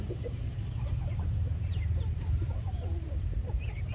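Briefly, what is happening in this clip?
A flock of chickens clucking while feeding.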